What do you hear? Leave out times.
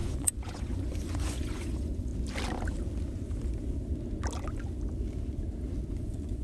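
Steady low rumble of water and wind around a kayak, broken by a few brief sharp sounds while a hooked trout is played alongside.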